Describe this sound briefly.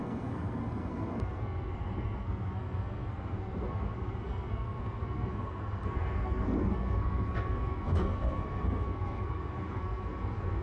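Sunrise Seto sleeper train (285-series electric train) running, a steady low rumble heard from inside the carriage.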